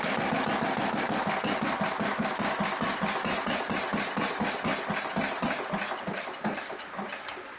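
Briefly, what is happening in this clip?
A low hum with scattered clicks.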